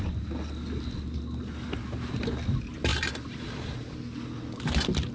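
Knocks and clunks on a fishing boat's deck as a landing net with a fish is brought aboard, one sharp knock about three seconds in and another near the end, over a steady low hum.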